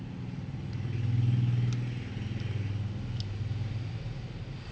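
Low, steady motor-vehicle engine hum that swells about one and a half seconds in and then eases back. A few faint metallic clicks sound over it as a screwdriver works against the air-conditioning compressor's magnetic clutch parts.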